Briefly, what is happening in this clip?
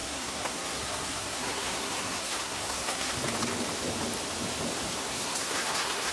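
Heavy thunderstorm rain pouring steadily, with thunder rumbling.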